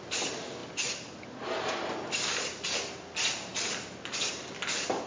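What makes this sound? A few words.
spray can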